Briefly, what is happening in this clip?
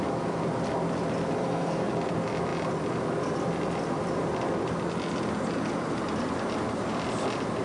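Loud, steady drone on the flight deck of an SRN4 cross-Channel hovercraft underway. Its Rolls-Royce Marine Proteus gas turbines and propellers are running, with a constant low hum and faint clatter from the cabin.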